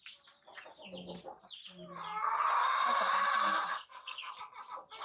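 Animal calls: rapid high chirps repeat throughout, and a loud, harsh call lasting about a second and a half comes in the middle.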